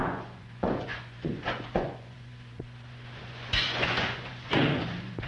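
Four sharp knocks, irregularly spaced about half a second apart, then two louder hissing bursts about a second apart, over a steady low hum.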